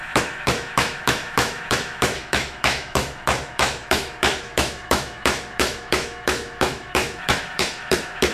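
Wooden paddle beating the clay wall of a large onggi earthenware jar, a steady run of sharp strikes about three a second that stops near the end.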